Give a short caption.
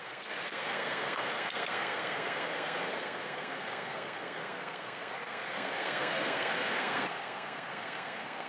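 Wood fire crackling under roasting crabs, with many small pops over a steady rushing noise. The rush gets louder in stretches that begin and end abruptly.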